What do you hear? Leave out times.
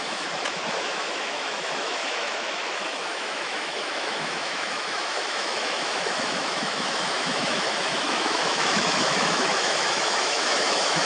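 Sea surf washing onto the shore.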